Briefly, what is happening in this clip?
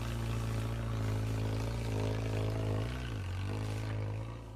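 Small off-road vehicle's engine running under load as it climbs a forest trail.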